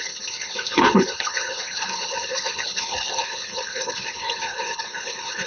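Pot of pulao rice simmering on a gas burner, a faint steady hiss as the last of its water cooks off, with a single knock about half a second in.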